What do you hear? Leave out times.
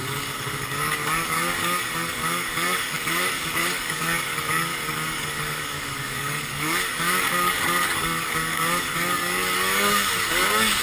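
2012 Arctic Cat XF 800 snowmobile's two-stroke twin, fitted with a Sno Stuff high-performance silencer, revving up and down as the throttle is worked.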